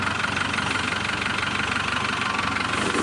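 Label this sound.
car engine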